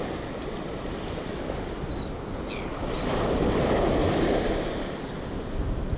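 Small surf breaking and washing up a sandy beach, swelling louder about halfway through, with wind buffeting the microphone.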